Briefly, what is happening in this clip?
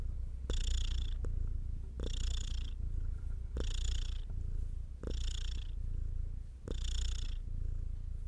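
Domestic cat purring: a steady low rumble.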